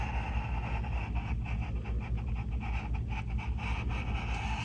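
Paintbrush strokes scratching across a canvas in quick repeated dabs, over a steady background hum that drops away just before the end.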